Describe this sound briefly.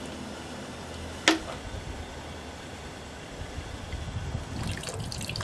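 Water from a small fountain pump pouring out of a bamboo spout into a shishi-odoshi's pivoting bamboo arm and splashing into its basin: a steady trickle and splash.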